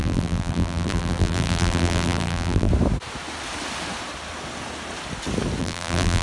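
Small ocean waves breaking and washing up the sand at the shoreline, with wind buffeting the microphone. The low wind rumble drops away suddenly about three seconds in and comes back near the end.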